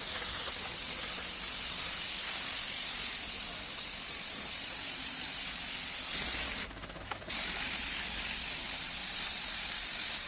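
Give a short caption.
Gravity-feed paint spray gun spraying the colour coat onto a car bonnet.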